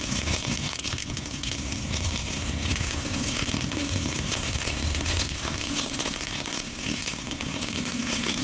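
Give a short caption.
Wire-feed arc welding on steel plate.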